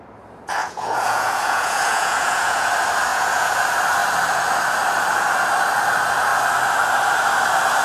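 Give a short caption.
Pressure washer spraying thick foam through a Big Mouth foam cannon, a steady hiss.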